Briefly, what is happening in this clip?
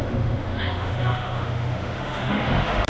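City street traffic at an intersection: car engines running with a steady low hum, and cars passing.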